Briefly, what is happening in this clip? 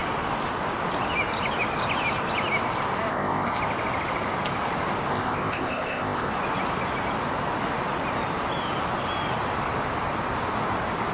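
Steady outdoor background noise, with faint bird chirps a few times.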